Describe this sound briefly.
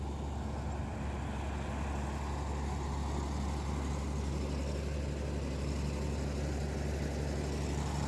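Komatsu D85A-18 crawler bulldozer's diesel engine running steadily while the dozer works soil, a loud, deep, even engine note with no breaks.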